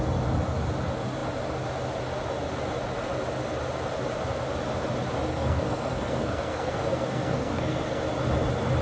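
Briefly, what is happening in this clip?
Steady flight-deck noise of a Boeing KC-135R Stratotanker: its CFM F108 turbofan engines running, mixed with the rush of air, under a constant low hum.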